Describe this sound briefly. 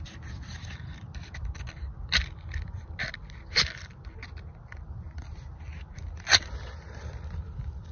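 Matches being struck on a matchbox: about seven short, sharp scratches at irregular intervals.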